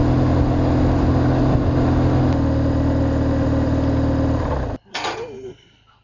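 BMW adventure motorcycle's engine running steadily while riding, its pitch stepping down slightly about two and a half seconds in. It cuts off abruptly about four and a half seconds in, and a brief sharp sound follows.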